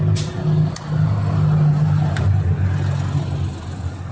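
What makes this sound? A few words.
vehicle engine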